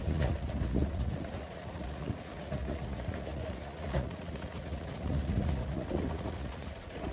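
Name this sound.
water sprayer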